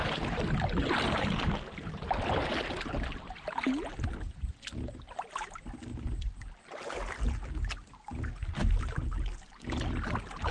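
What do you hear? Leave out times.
Kayak paddle strokes.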